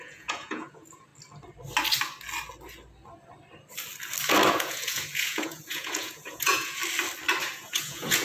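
A metal spatula scrapes and taps on a flat pan as banana-leaf-wrapped parcels are lifted and turned over, the dry leaves rustling and crackling. The sounds are sparse at first and become a busy run of scrapes and knocks from about halfway in.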